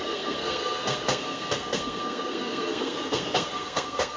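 NS ICMm 'Koploper' electric intercity train passing at speed: a steady rush of wheels on rail, with sharp clacks in quick pairs as the bogies cross rail joints. The level-crossing bells ring steadily behind it.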